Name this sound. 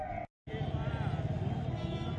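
siren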